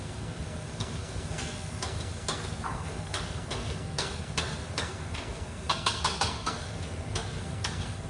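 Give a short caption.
Steady low rumble of a commercial wok station and its extractor hood.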